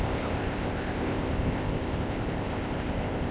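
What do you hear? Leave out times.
Steady rumble of wind on the microphone over choppy river water.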